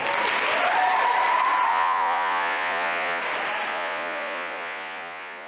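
Audience applause breaks out suddenly, is loudest within the first couple of seconds, then gradually dies away.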